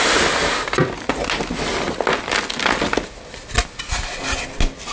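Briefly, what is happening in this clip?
Lumps of dyed gym chalk crushed and crumbled between bare hands: dry crunching with many sharp snaps as pieces break.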